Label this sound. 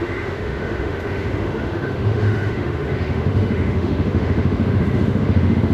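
background rumble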